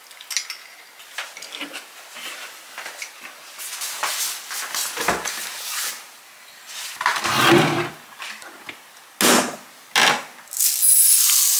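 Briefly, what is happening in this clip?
Kitchen sounds.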